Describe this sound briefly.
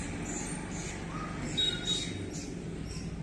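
Birds chirping.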